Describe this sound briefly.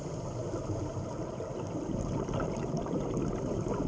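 Underwater bubbling and gurgling from scuba divers' exhaled air, muffled through the camera's housing. It swells and fades in slow waves, with faint scattered clicks.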